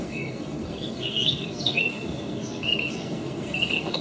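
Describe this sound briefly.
Songbirds chirping and trilling in the background, many short calls, over a steady low background noise.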